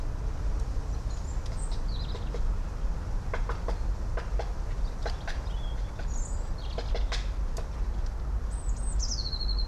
09:31 Berlin, Alt-Friedrichsfelde, Dreiecksee - train junction, pond ambience